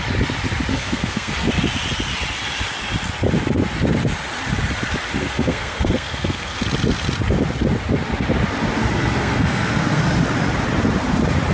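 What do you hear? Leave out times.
Road racing bicycles passing in a stream with the whoosh of their tyres, while wind buffets the microphone in repeated low thumps.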